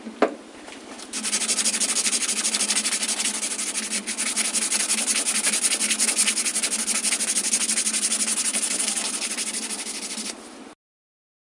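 Hand-sanding a steel knife blade clamped in a knife maker's vise: a steady scratchy rasp of rapid back-and-forth sandpaper strokes, starting about one and a half seconds in and stopping suddenly near the end. A single sharp knock just before the sanding starts is the loudest moment.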